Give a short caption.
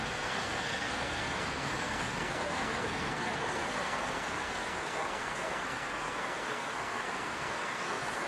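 Boeing 777-200ER's Rolls-Royce Trent 800 jet engines spooling up for takeoff.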